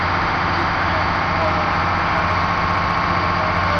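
Small boat's motor running steadily under way: a constant low drone with a steady higher whine over it.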